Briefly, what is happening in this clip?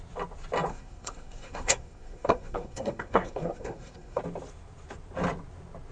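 Wooden pieces and hand tools being handled at work.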